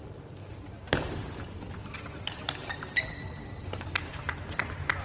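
Table tennis rally: a sharp knock about a second in, then the ball clicking back and forth off the bats and the table, the clicks coming quicker in the second half. A short high squeak sounds midway, over a low steady hum.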